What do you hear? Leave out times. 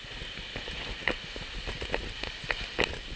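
Bicycle rattling as it rolls along a concrete sidewalk: a string of irregular clicks and knocks over a low rumble.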